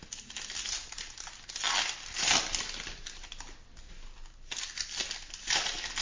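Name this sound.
card pack wrapper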